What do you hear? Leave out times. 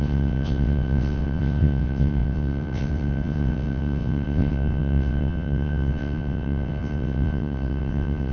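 Suburban electric train running along the track, heard from inside: a steady low rumble with scattered clicks of wheels over the rails.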